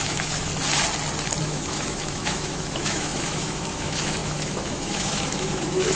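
Part-boiled basmati rice sizzling softly in hot ghee in a heavy kadhai, turned gently with a wooden spatula that scrapes the pan now and then.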